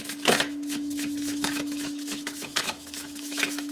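A deck of tarot cards being shuffled by hand, a quick irregular run of card flicks and slaps. A steady low hum runs underneath.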